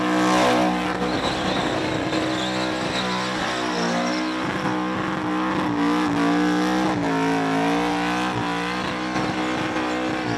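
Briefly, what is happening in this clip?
VK Commodore burnout car's engine held at high revs during a burnout, its pitch rising and falling as the throttle is worked, with the rear tyres spinning and squealing on the pad.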